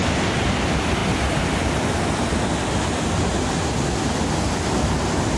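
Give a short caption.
Svöðufoss waterfall and its cascades: a loud, steady rush of falling water, heard from near the brink.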